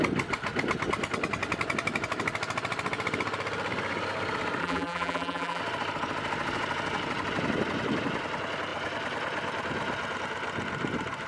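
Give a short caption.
Small diesel tractor engine running steadily.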